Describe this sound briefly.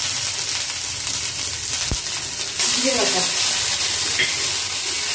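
Chopped onion, garlic and ginger sizzling in hot oil in an aluminium kadai on a low gas flame, stirred with a metal spatula.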